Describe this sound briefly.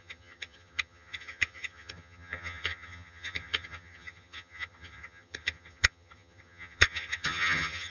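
Ice axe and crampons striking and scraping on snow and ice over rock as a climber moves up, with climbing gear clinking. There are many small clicks, a few heavier strikes and a few stretches of scraping.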